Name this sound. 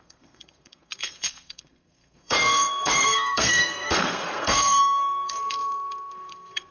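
pistol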